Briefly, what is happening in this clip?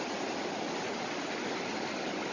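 Ocean surf breaking and washing onto a beach: a steady, even rushing of waves.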